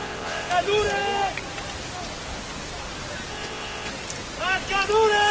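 Distant shouts from voices on a football pitch: two short calls, one about half a second in and another near the end, over faint open-air field ambience.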